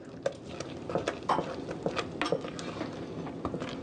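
Wooden spoon stirring thick rice pudding in a stainless steel saucepan: irregular scrapes and light knocks of the spoon against the pot.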